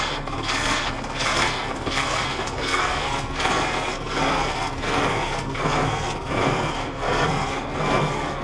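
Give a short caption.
Rotating cloth brushes of an automatic car wash scrubbing over the car, heard from inside the cabin.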